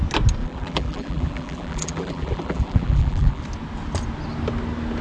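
Irregular clicks and light knocks from the stripped driver's door of a Mercedes W221 being swung and handled, its inner metal and door-stop parts knocking. A low rumble of handling or wind noise lies on the microphone throughout.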